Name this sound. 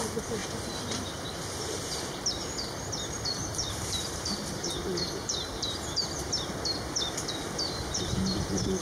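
bird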